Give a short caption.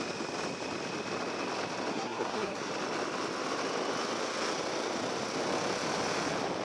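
Steady wind rush and engine drone from a Yamaha XT1200Z Super Ténéré's parallel-twin motorcycle at road speed, with wind buffeting the bike-mounted microphone.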